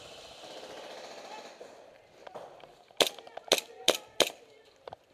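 Four sharp shots in quick succession, within about a second, from a KJW M1911 gas-blowback airsoft pistol, starting about three seconds in.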